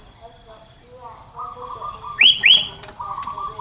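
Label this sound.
rooster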